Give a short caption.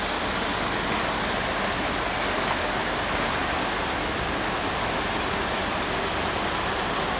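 Water rushing steadily through a laboratory flume: an even, continuous noise of turbulent flow.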